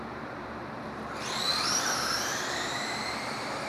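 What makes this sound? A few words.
RC car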